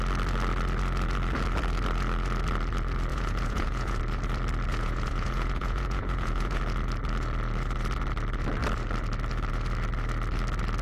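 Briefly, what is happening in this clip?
Loncin XWolf 700 ATV's engine running steadily while riding downhill.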